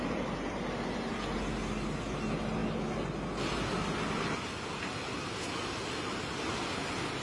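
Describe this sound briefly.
Steady rushing of surf with wind buffeting the microphone.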